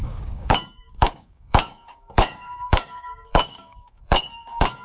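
A string of about eight pistol shots, one every half to three-quarters of a second, each followed by the ring of a hit steel target.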